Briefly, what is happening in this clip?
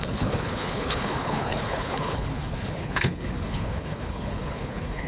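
A microwave oven built into a vending machine being loaded and set.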